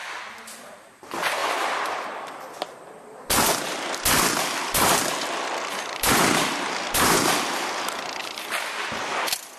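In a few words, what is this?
shotgun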